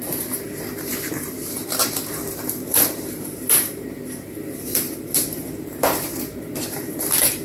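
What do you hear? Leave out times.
Stiff foam-board puzzle sheets being handled, slid and set down on a wooden table: scattered sharp taps and rustles, about a dozen over the stretch.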